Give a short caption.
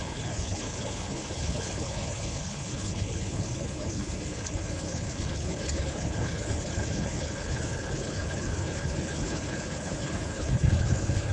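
Outdoor ambience.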